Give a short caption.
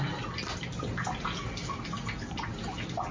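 Bathwater in a tub splashing and dripping lightly, in many small scattered splashes.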